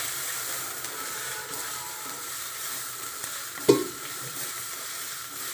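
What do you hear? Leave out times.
Chopped leafy greens and chillies sizzling in oil in a metal kadai, stirred and scraped with a wooden spatula.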